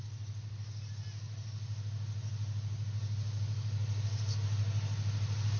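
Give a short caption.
Passenger train approaching and passing close by: a steady low locomotive drone grows louder.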